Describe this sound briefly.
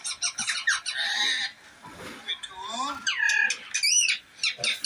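Rose-ringed (Indian ringneck) parakeet chattering: a run of quick chirps.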